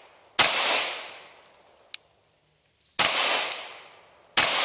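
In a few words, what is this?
pistol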